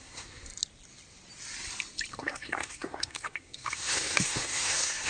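Small drips and splashes of water at the water's edge, with scattered light clicks and rustles of handling, louder near the end.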